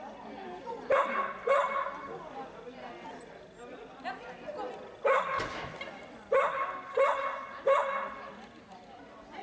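A dog barking in short single barks, about six in all: two close together, a third later, then three evenly spaced. The barks echo in the hall.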